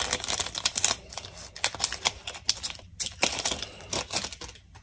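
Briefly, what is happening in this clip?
Foil wrapper of an Upper Deck hockey card pack crinkling and tearing open by hand, a dense run of sharp crackles.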